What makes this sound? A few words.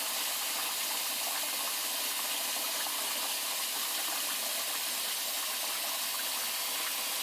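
running water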